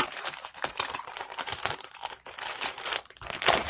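Thin plastic bag crinkling and rustling as it is opened by hand and a stack of paper is pulled out of it, an irregular run of crackles throughout.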